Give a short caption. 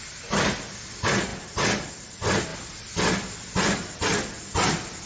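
Ivatt Class 2MT 2-6-0 steam locomotive starting a train.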